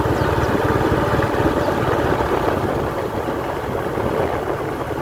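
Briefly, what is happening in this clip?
A vehicle engine running steadily, with wind noise on the microphone, while travelling along the road.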